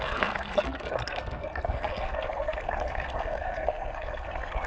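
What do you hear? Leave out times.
Water rushing and gurgling over a camera housing dipped at and below the surface as a dinghy moves along, with a steady hum underneath.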